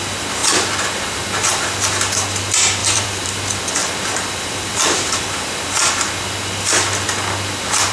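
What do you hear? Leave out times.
Fingers scraping and picking at set hot glue on foam board.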